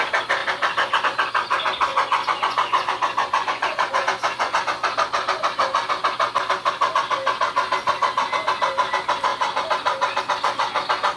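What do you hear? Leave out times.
Sound decoder in an 009 narrow-gauge model steam locomotive playing a steady run of quick, even chuffs through its small speaker.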